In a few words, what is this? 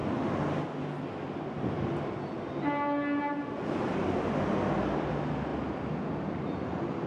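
subway train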